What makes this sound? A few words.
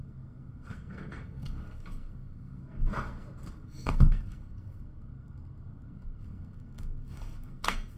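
card pack wrapper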